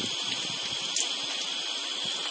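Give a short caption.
Live steam injector running and feeding water into a small boiler at about 20 psi, a steady high hiss. It is still feeding even with the fire out and the pressure falling.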